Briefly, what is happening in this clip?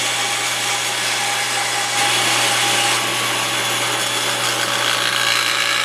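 Table saw switched on and running steadily, ripping a length of 2x4 lengthwise into a narrow strip.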